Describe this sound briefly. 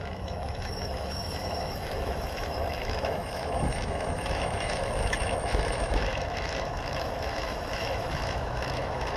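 Steady rushing noise of a fixed-gear bicycle rolling along a city street: wind on the bike-mounted camera's microphone and tyre noise on asphalt.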